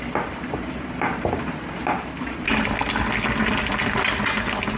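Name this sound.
knife chopping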